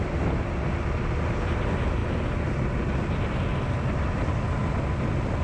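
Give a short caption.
Honda Transalp XL650V's V-twin engine running at a steady pace under way, with a constant broad hiss of wind over it.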